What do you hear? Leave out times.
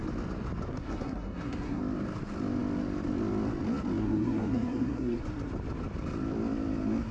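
Dirt bike engine running hard and revving up and down over and over.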